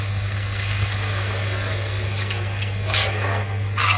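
Water poured into hot fried masala in a metal kadhai, hissing as it hits the pan, over a steady low hum: the roasted spices being thinned into gravy. A metal slotted spoon scrapes the pan a couple of times near the end.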